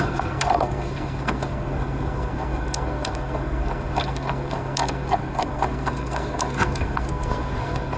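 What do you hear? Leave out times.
Flathead screwdriver loosening hose clamps on an intake hose.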